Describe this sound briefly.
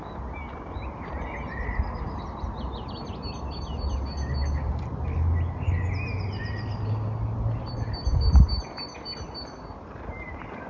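Small songbirds singing, with repeated high chirps and short trills throughout.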